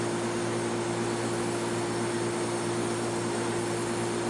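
Steady hum and hiss of running air-conditioning machinery, with one constant mid-pitched tone over an even rushing noise.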